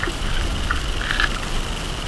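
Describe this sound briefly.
Muffled underwater noise picked up through a GoPro Hero3 Black's sealed housing as it hangs on a fishing line.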